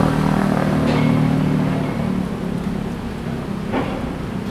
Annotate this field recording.
Small village, Roadside, Construction, Zoom H2n MS+XY